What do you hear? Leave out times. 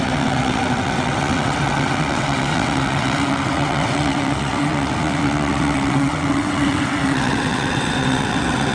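Claas self-propelled forage harvester and the tractors hauling beside it running under load while chopping maize.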